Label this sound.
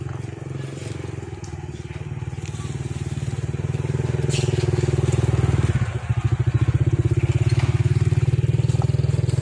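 motorcycle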